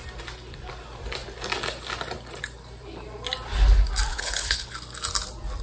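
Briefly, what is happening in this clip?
A child biting and chewing chips close to the microphone, with crisp crunches.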